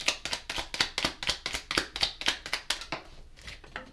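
A deck of tarot cards being shuffled by hand: a quick run of crisp card clicks, several a second, that stops shortly before the end.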